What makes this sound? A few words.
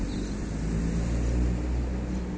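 vehicle engine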